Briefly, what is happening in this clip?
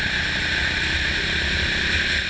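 Racing kart engine running at speed with wind noise, heard from a camera mounted on the kart; the sound is steady and loud, easing slightly a couple of times as the kart slows for corners.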